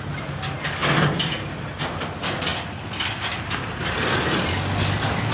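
Truck engine idling with a steady low hum, together with scattered clicks and a louder knock about a second in.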